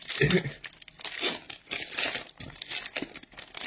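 A Magic: The Gathering draft booster pack's foil wrapper being torn open by hand, crinkling and tearing in a dense run of irregular crackles.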